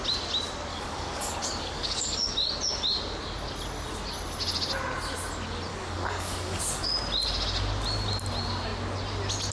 ул. Трудовая, дом, г, Костянтинівка, Донецька область, Украина - Мужская перебранка, детские голоса и звуки машин
Звук: Zoom H2n
Донецька область, Ukraine, 28 October 2018, ~11:00